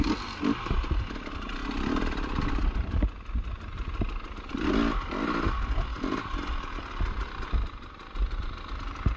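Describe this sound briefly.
Dirt bike engine running under changing throttle while riding rough single track, with irregular knocks and rattles from the bike over the terrain.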